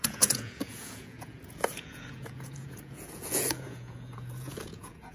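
Cardboard box being handled and opened by hand: cardboard scraping and sliding, with a few sharp taps and clicks.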